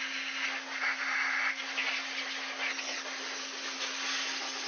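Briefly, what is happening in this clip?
Pressure washer jet spraying against a JCB Fastrac tractor's bodywork and tyres, a dense hiss over a steady hum.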